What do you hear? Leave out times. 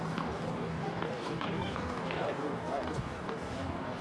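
Outdoor tennis court ambience: indistinct distant voices with scattered sharp taps, the kind made by tennis balls bouncing and being hit.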